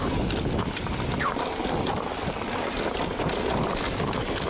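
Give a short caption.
Wind rushing over the microphone and knobby tyres rolling fast on a dirt trail as a mountain bike descends.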